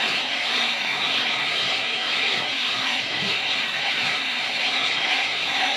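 Sawmill band saw running and ripping a pine log: a steady, high, hissing saw noise that holds at an even level throughout.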